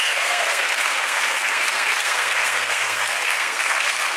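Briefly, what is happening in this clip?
A large seated audience applauding steadily in a hall.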